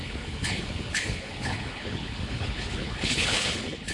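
Steady low rumble of a busy hawker-stall kitchen, with a few light metal clinks and a short hiss a little after three seconds in.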